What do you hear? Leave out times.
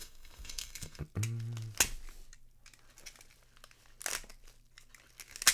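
A plastic poly mailer bag crinkling and tearing as it is pulled open by hand, with several sharp cracks.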